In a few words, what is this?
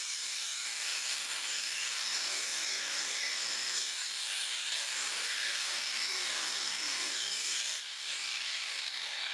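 angle grinder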